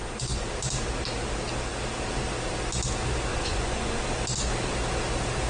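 Computer mouse clicking about five times, single sharp clicks a second or more apart, over a low steady hum.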